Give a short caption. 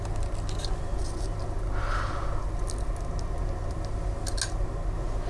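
Hand-handling noises while stuffing dates with butter.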